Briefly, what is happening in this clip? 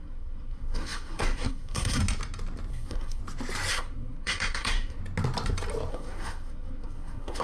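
A box of trading cards being opened by hand, with its cardboard packaging and pack wrapper tearing and rustling. Many short sharp tears, crinkles and small knocks come one after another.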